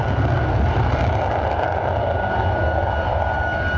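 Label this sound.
jet engine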